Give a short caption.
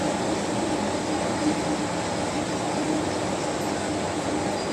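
MTR Tsuen Wan Line metro train running at steady speed, heard inside the carriage: a continuous rumble of wheels on rail with a faint steady hum.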